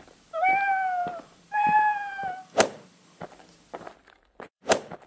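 A cat meowing twice, each meow just under a second long and falling slightly in pitch, followed by two sharp knocks about two seconds apart.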